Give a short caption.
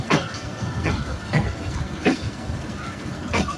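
Wheels of a moving passenger train clacking over rail joints and points.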